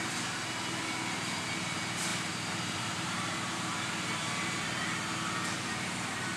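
Orbital sander running steadily on a motorhome's painted body panel: an even hiss over a low hum, with a couple of brief clicks.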